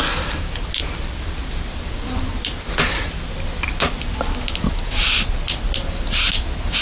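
Small metal clicks and taps of carburettor parts being handled and fitted, then several short hissy puffs of air as the carburettor is blown through to test whether the float needle now shuts off the fuel inlet.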